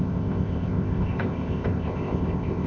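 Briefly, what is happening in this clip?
Sumitomo SH120 excavator's diesel engine idling steadily with a deep, even hum.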